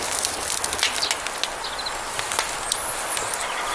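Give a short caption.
Wood fire burning with a steady hiss and irregular sharp crackles and pops, a few of them louder snaps.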